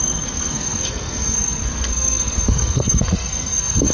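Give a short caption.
Blade 230S electric RC helicopter flying at a distance: a steady high-pitched motor and rotor whine over a low rumble.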